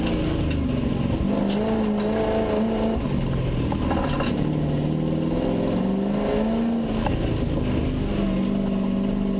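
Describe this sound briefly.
Engine of a Toyota Land Cruiser rally 4x4, heard from inside the cabin, revving up and down over and over as it accelerates and shifts gears on a dirt stage, with tyre and road rumble underneath.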